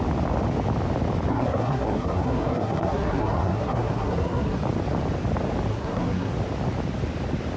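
Wind buffeting the microphone in a loud, steady rush, over the wash of sea surf breaking on the beach.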